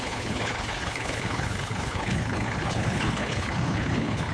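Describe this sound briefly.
Combine harvester running steadily as it cuts wheat: a continuous low engine hum under the dense noise of the threshing machinery.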